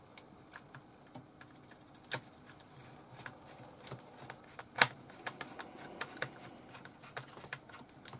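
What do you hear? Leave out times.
Small hand screwdriver and fingers working screws and a servo into plastic mounts on a radio-controlled buggy chassis: scattered light clicks and taps at irregular intervals, with a few sharper knocks.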